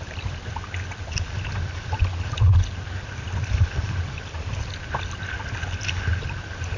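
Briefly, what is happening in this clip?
Water lapping and slapping against a kayak's hull as it moves through choppy water, under a low, uneven rumble of wind on the microphone.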